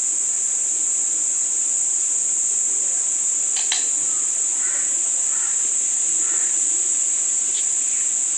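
Insects droning, one steady high-pitched note that never lets up, with two sharp little clicks about three and a half seconds in.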